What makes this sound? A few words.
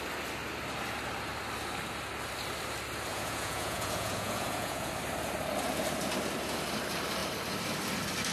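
floodwater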